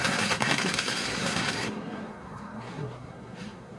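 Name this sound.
welder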